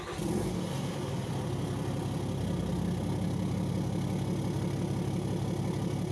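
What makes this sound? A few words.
diesel engine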